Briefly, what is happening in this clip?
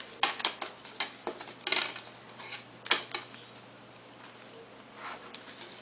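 Sheet of paper being folded and creased by hand on a desk.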